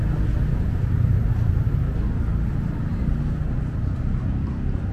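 Busy city street: a steady rumble of passing traffic.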